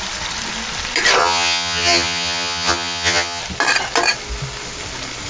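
Chopped meat and onions sizzling in a hot wok, with a steady hiss, while a spatula stirs them, scraping and knocking against the pan about six times.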